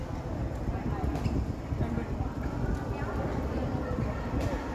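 Badminton rackets striking a shuttlecock in a rally, a few sharp hits a second or more apart, over steady chatter from people around the court. A voice calls out near the end.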